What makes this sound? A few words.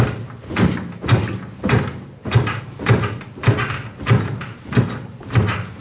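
bed springs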